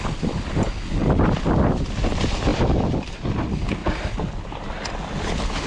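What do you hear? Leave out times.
Mountain bike riding fast down a dirt trail: wind buffeting the microphone, tyres rolling over dirt and fallen leaves, and repeated knocks and rattles from the bike over bumps.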